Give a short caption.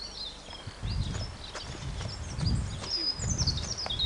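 Small birds singing in woodland.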